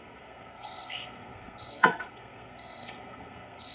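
Portable induction cooktop beeping, short high beeps about once a second: its no-pan warning, set off because the pan has been lifted off the burner. A single knock about two seconds in.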